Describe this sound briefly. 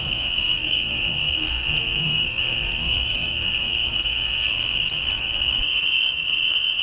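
Night insect chorus.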